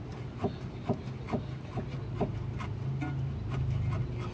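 Worn, disintegrated rear bushing of a VW New Beetle front lower control arm being worked back and forth, giving light knocks about twice a second as the arm moves in the loose bushing. A steady low hum runs underneath.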